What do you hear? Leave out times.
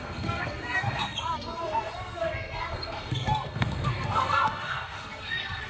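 Basketball bouncing on a hardwood gym court as it is dribbled, under the continuous talk and shouts of spectators in a large gym.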